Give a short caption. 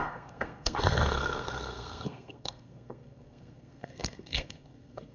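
Close-up chewing of steamed cuttlefish: wet mouth smacks and clicks throughout.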